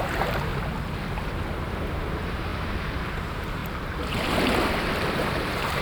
Soundscapes > Nature
Calm Sea Waves2- Japan - Binaural
Recorded waves on a beach in a small quiet town in Japan. Recorded with: Zoom H5 Soundman OKM2 Classic
water, beach, waves, japan, binaural, field-recording